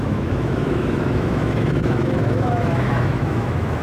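Motorbikes running as they pass along a street, a steady low engine rumble with faint voices around it. A single sharp click about two seconds in.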